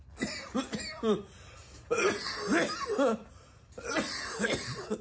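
A man coughing hard in three bouts of several rasping coughs each, from a big hit of cannabis smoke from a pipe.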